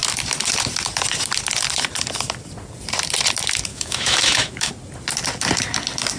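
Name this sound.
plastic bag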